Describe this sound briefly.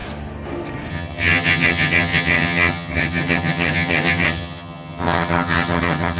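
Hand rasp file scraping quickly back and forth along the edge of a laser-cut plywood surfboard frame, flushing it down so the glue gets a mechanical key. The strokes come in runs of rapid rasping.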